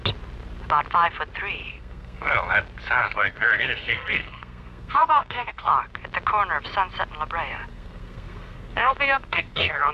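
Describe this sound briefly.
A conversation heard over a tapped telephone line: thin, telephone-quality voices in turns, with a steady low hum beneath them.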